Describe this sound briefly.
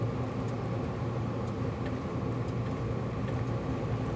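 Heavy truck's diesel engine running steadily, heard from inside the cab while climbing a mountain road.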